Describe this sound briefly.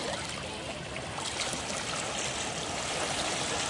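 Shallow sea water lapping and trickling over flat shoreline rocks, a steady wash with a few louder surges.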